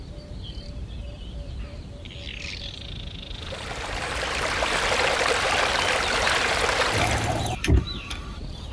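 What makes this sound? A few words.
tap water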